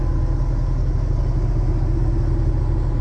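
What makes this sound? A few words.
car engine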